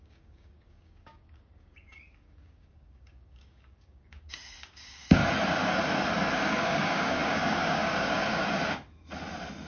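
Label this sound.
gas torch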